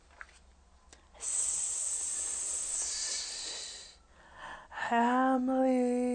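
A person making a long drawn-out 'hssss' hiss with the mouth, voicing a creature's hiss. It starts about a second in and lasts about two and a half seconds. About four and a half seconds in comes a louder, long held vocal note at a steady pitch, which is the loudest sound here.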